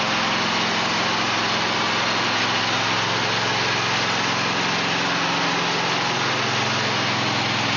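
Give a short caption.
Toro stand-on mower with a snowblower attachment, its engine running steadily while it is driven.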